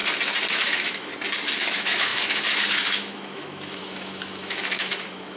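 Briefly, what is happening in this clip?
Square resin diamond-painting drills rattling in a plastic drill tray and pouring off its spout into a zip bag.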